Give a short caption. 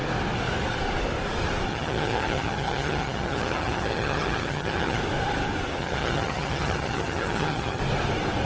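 A train approaching and passing close by on the line. A steady whine comes first as it draws near.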